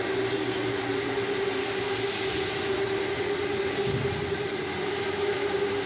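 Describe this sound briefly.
Several electric go-karts running laps on an indoor track, their motors giving a steady whine over a continuous wash of noise.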